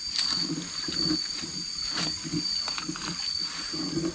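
Night insect chorus, a steady high trill, with a run of low croaks from frogs, about two or three a second.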